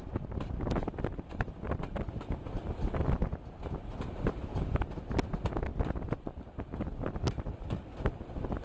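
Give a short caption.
Wind buffeting the microphone at the window of a moving train, loud and gusting, over the train's running noise.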